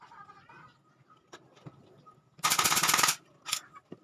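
Pneumatic nail gun firing a rapid burst of nails into a softwood frame: a loud clattering run of shots lasting under a second, about halfway through, with a few single knocks around it.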